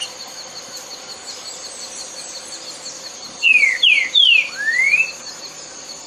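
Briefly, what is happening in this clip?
Green-winged saltator (trinca-ferro) singing.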